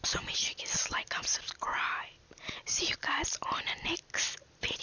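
Close-up whispering straight into an earbud's inline microphone: breathy, hissy speech in short phrases, with a few sharp mouth clicks.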